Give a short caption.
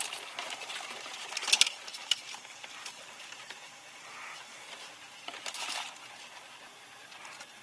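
Live blue crabs' shells and claws clicking and scrabbling against each other and the wooden bushel basket, in bursts of rapid clicks.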